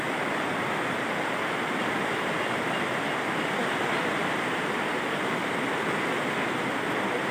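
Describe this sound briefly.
A steady, even rushing noise with no distinct sounds in it, unchanging throughout.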